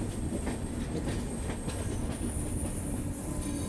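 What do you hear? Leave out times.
Saraighat Express passenger train running along the track, heard loud through an open coach door: a steady rumble of wheels on rails with irregular clacks over rail joints.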